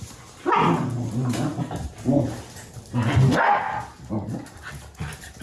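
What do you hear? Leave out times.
Welsh corgis barking: a string of short, sharp barks.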